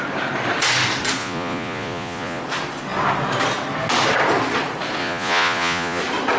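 Scattered sharp clicks and knocks of tools, tape and small pieces of material being picked up and set down on a workbench, about seven in all, spread irregularly over a steady low room hiss.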